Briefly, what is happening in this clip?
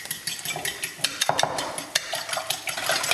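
Eggs being beaten by hand in a ceramic mixing bowl.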